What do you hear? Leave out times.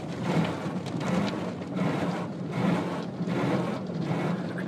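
Automatic car wash heard from inside the car: water spraying and cloth wash strips swishing over the body and glass.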